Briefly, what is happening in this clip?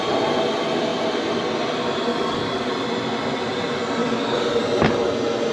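Concealed toilet cistern refilling through its fill valve: a steady hiss of water running in, now that the newly fitted flush valve has closed and the cistern holds its water.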